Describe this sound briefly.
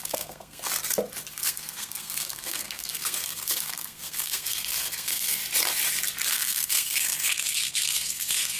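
Foil wrapper of a chocolate surprise egg crinkling as it is peeled off.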